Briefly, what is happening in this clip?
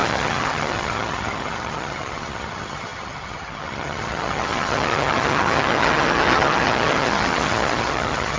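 Ocean surf.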